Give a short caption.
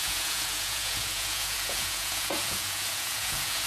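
Pearl couscous and vegetables sizzling in a stainless-steel frying pan while a wooden spatula stirs them, with scattered scrapes and knocks of the spatula against the pan.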